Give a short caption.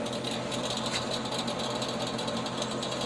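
Steady mechanical hum, even in level, with a low drone under a higher hiss.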